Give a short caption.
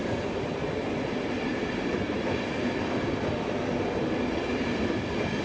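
Mk4 coaches of an electric InterCity 225 train rolling past along a station platform: a steady rumble with wheel clickety-clack.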